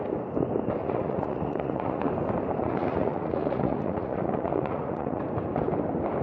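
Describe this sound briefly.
Fireworks and firecrackers going off in a dense, unbroken crackle of many bangs.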